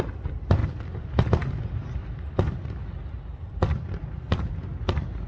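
Aerial firework shells bursting overhead: a string of sharp bangs, about eight in under six seconds at uneven intervals, over a steady low rumble.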